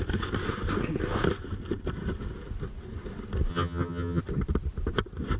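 Camera handling noise: an irregular low rumble and rubbing on the microphone as the handheld camera is moved about, with scattered knocks and clicks.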